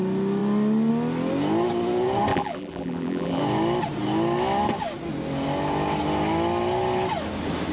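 Tuned 800 bhp Nissan Skyline R32 engine, heard from inside the cabin, accelerating hard through the gears. The engine note climbs and then drops at each of four quick upshifts, the last one near the end.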